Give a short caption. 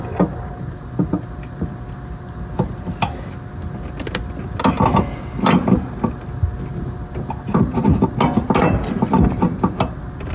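Irregular metal clanks, clicks and knocks of a pry bar and hand tools working against the engine. They come in clusters with short pauses between.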